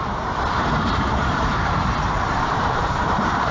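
Pakistan Railways passenger coaches rushing past close by at speed, a steady rumble and rush of wheels on rail that grows louder about half a second in.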